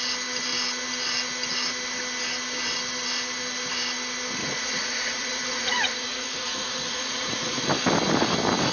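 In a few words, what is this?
belt sander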